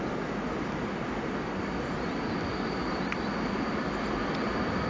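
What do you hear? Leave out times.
ČD Cargo class 230 electric locomotive approaching with a freight train of open wagons: a steady rumble of the train, growing slightly louder.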